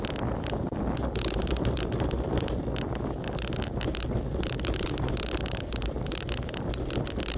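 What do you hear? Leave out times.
A bicycle being ridden over paving slabs and asphalt: continual irregular rattling and clicking from the bike and its mounted camera, with low wind rumble on the microphone.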